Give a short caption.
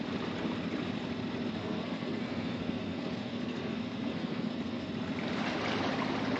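Sailboat's inboard engine running at a slow, steady speed, a constant low drone.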